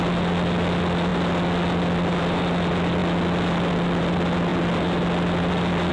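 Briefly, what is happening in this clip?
Electric motor and propeller of a Parkzone SE5a RC model plane, heard from a camera on board in flight. It makes a loud, steady hum at one unchanging pitch, held at a gentle cruise throttle.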